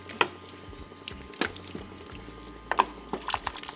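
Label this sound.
kitchen utensils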